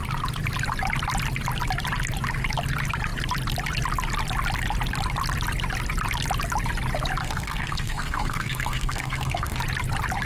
Source-Seine, France - Seine stream
The Seine river is 777,6 km long. This is here the sound of the river when it's still a very small stream, flowing into the mint plants. The river is near to be impossible to see, as there's a lot of vegetation.
July 2017